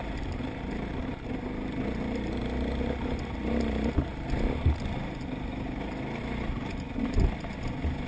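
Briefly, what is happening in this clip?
Enduro dirt bike engine running at low revs while the bike picks its way over loose rock, with several sharp knocks along the way.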